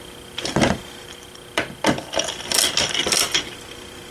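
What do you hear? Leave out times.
Screwdriver turning the cover screws of a Viking RG-10A ring amplifier: a series of irregular clicks and taps.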